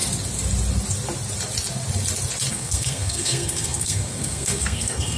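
Koftas sizzling gently in a little oil in an appam pan, with scattered small crackles and pops over a steady low hum.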